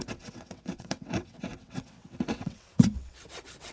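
Narrow hand chisel paring small chips from straight-grained wood in short scraping cuts, a sharp knock about three seconds in, then quick fine strokes of a small piece being worked against a file.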